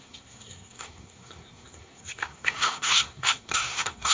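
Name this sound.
handling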